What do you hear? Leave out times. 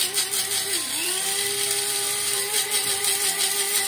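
Electric blade spice grinder running on whole coriander seeds, fennel seeds, cumin seeds and cloves.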